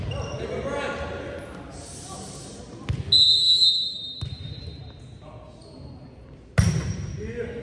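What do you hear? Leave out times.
Volleyball match play in a gymnasium: the ball being struck in a rally.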